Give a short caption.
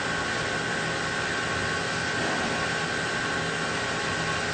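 CNC milling machine's spindle and end mill cutting 6061 aluminium: a steady machine drone with several steady tones.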